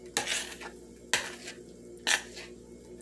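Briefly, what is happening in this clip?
A metal utensil scraping and clinking against the side of a bowl while stirring thick ground chicken salad, about six sharp strikes at uneven intervals. A faint steady hum lies underneath.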